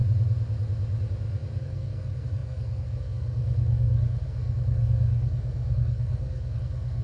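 2008 Shelby GT500's supercharged 5.4-litre V8 idling steadily through a 3-inch Bassani cat-back exhaust, a deep low rumble.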